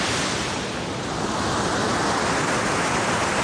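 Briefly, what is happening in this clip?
Ocean surf breaking and washing up the beach.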